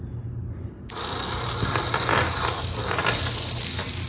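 Small RoboThink hobby gear motors switched on by a simple switch module, starting suddenly about a second in and running with a steady high whir and a few clicks.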